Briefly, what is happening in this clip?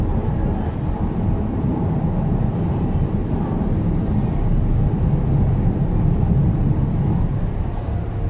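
Cabin running noise of an MTR East Rail Line R-Train.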